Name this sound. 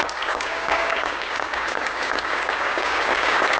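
applause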